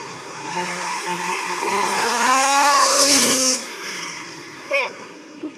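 HPI Baja 5B RC buggy's two-stroke petrol engine with a tuned pipe, running at high revs as it speeds past. The note climbs and grows louder, drops in pitch as the buggy goes by about three seconds in, then fades away, with two quick throttle blips near the end.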